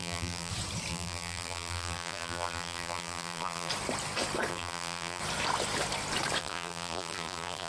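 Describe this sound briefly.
Water trickling and splashing steadily into a garden fish pond, over a steady low hum.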